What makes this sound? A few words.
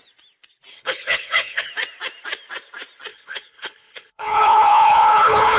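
laughter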